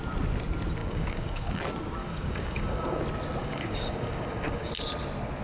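Steady low rumble of wind buffeting the microphone over open water, with a few faint ticks and one sharp click near the end.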